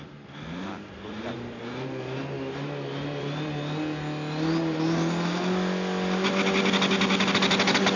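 Drag-racing car's engine on the start line: short rev blips, then revs climbing steadily and held high with a rapid crackle. It launches near the end with a sudden drop in pitch.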